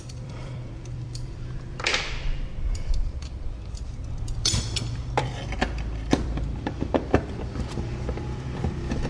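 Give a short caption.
Metal hand tools clicking and clinking as bolts are worked loose on the clutch cover of a Polaris Trail Boss 250 ATV, in scattered sharp taps.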